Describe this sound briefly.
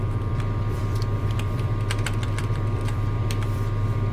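Irregular computer keyboard keystrokes, clicking in scattered runs, over a steady low electrical hum.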